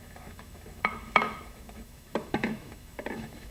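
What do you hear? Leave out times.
Handling of a fiberglass nose cone on a tabletop while epoxy clay is pressed into its base.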